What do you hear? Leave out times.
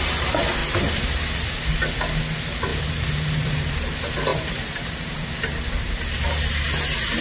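Marinated chicken drumsticks sizzling on a barbecue grill, a steady hiss.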